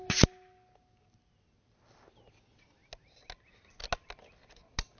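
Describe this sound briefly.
Benjamin Bulldog .357 PCP air rifle firing one shot.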